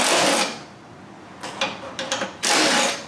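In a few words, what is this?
cordless drill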